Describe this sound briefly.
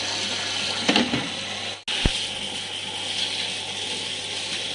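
Tap water running hard into a plastic basin, a steady splashing rush, with a few short knocks of plastic buckets being handled.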